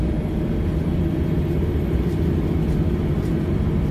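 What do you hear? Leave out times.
Inside a Scania OmniLink single-deck bus under way: a steady engine and drivetrain drone with road noise.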